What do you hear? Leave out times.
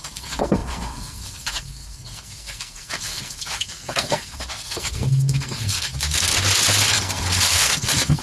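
A hand and a rag rubbing finish into the surface of an end-grain wooden butcher block: soft scattered rubbing and small knocks.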